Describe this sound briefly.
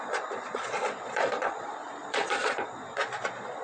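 Irregular clicks and knocks, some drawn out into short scrapes, as transmission solenoids are wriggled out of a 6T40 solenoid body and set down on a metal tray.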